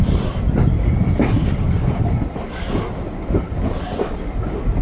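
Steam-hauled passenger train behind an Ivatt 2MT tank locomotive running along the line, heard from a carriage window: a steady low rumble of wheels on rail with regular beats about twice a second.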